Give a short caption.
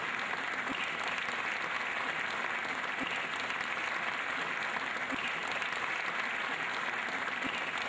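Audience applauding: many hands clapping in a dense, steady wash that keeps going without a break.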